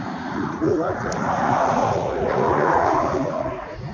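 A vehicle passing by: a rushing noise that swells to a peak midway and fades away near the end.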